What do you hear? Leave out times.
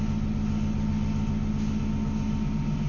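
Allis-Chalmers C50 forklift's engine running steadily, its rumble rising and falling now and then as the forklift is worked back and forth handling a pair of steel truck frame rails.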